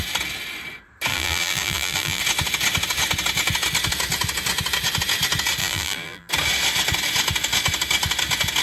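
Polaris Sportsman 335 ATV's electric starter cranking in three goes, with two short breaks, each a fast rhythmic clatter; the engine does not catch.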